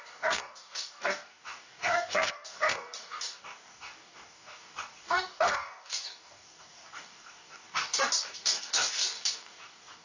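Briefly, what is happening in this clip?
Golden retriever barking excitedly in short, repeated bursts, again and again throughout, worked up by a bristlenose catfish it wants to play with.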